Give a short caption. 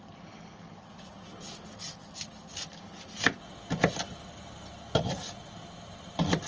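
Kitchen knife chopping vegetables on a cutting board: sharp, irregular knocks.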